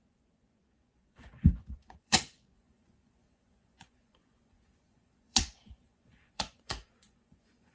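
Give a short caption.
Sharp metal clicks and clacks of a CZ Czechmate pistol's slide being worked back onto its frame.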